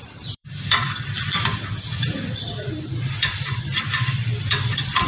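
Sharp metallic clicks, about six at irregular intervals, as a 12 mm spanner works the bolt of the adjuster pulley to tension a car's AC compressor belt. The loudest click comes a little over a second in.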